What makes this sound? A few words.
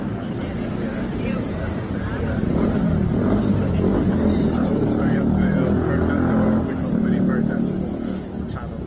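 traffic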